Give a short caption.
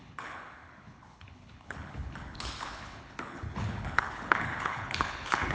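Table tennis rally: the celluloid ball clicking off rubber paddles and bouncing on the table in quick alternation.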